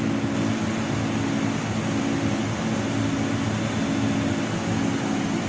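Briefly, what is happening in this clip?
A Bao Yuan Tong CNC laser cutting machine running.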